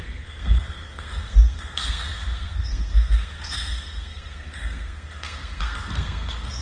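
Table tennis ball in a short rally: a run of sharp clicks as it strikes the bats and table, some about half a second apart, with a few dull thuds among the loudest hits.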